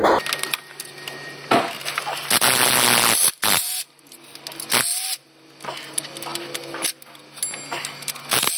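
Cordless DeWalt driver spinning out 13 mm water pump bolts: one burst of about a second, then two shorter bursts later on. Sharp metal clicks of the socket and bolts come in between.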